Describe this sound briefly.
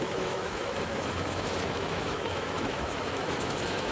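Steady wind rush and road and traffic noise while riding along a busy multi-lane road.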